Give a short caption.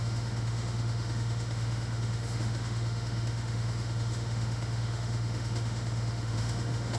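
Crawler bulldozer's diesel engine running steadily.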